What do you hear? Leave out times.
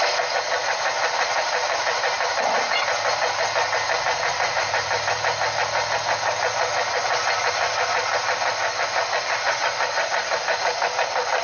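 Wet belt sanders running, grinding the cut rims of glass beer bottles held against the water-fed belts. A steady grinding noise with a fast, even pulsing, and a couple of brief knocks.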